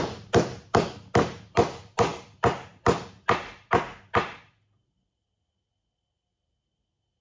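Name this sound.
mallet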